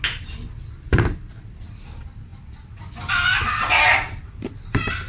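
A chicken calling in the background, one call about a second long, starting about three seconds in. A sharp knock a little over half a second in is the loudest sound, with a few small clicks near the end.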